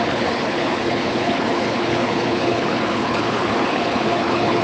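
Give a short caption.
Interior noise of a Hong Kong MTR metro car under way: a steady rushing rumble of the running train with a hum that fades in and out, mixed with the car's air conditioning.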